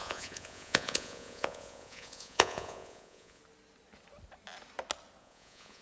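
Scattered light taps, clicks and knocks of a laptop and papers being handled on a lectern, the sharpest about a second and two and a half seconds in, with a few more near the end.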